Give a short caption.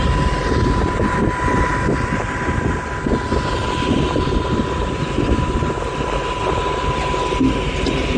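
Pickup truck driving slowly across a bumpy pasture: steady engine and body rumble with a thin steady whine.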